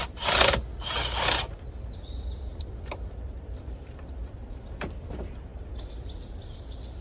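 Cordless drill running in two short bursts on a battery bolt that spins freely instead of tightening. A few light clicks of the tool on the bolt follow.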